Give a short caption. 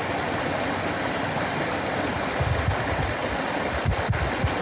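Small backyard waterfall running steadily, water splashing down over rocks into a pond.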